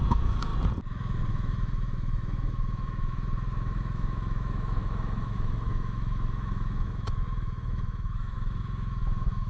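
Bajaj Dominar motorcycle's single-cylinder engine running steadily under way, with a single brief click about seven seconds in.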